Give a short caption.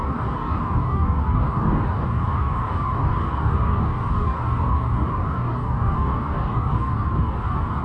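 Steady outdoor background noise, a continuous low rumble under a hiss.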